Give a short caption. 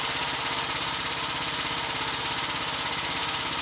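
LogMaster LM1 bandsaw mill running, its engine driving the band blade as the saw head is pushed through a pine log.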